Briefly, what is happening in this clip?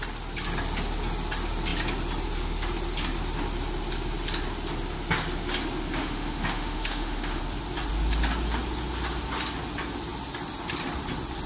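Cellophane box-overwrapping machine running, a steady mechanical clatter of many quick clicks and clacks from its feeding and folding mechanism.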